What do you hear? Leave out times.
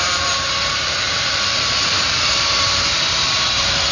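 Handheld angle grinder grinding the heads of steel bolts round.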